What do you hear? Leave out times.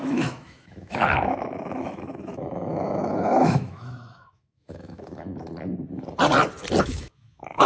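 Dogs growling and making drawn-out vocal grumbles.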